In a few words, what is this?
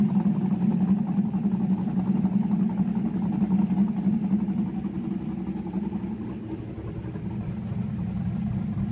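car engine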